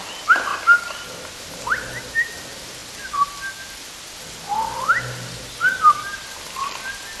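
A sharp knock at the very start, then scattered short whistle-like chirps, a few sliding quickly upward, spaced a second or so apart.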